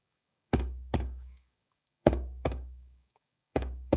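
A low drum beaten in a slow double-stroke rhythm like a heartbeat: two strikes about half a second apart, the pair repeating roughly every second and a half, each strike ringing low and dying away.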